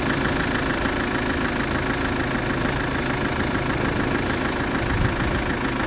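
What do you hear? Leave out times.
Railway level-crossing warning bell ringing steadily and rapidly while the barriers are down, signalling an approaching train.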